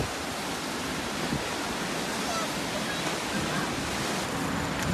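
Sea surf washing steadily onto the shore, with wind buffeting the microphone and a brief low bump right at the start.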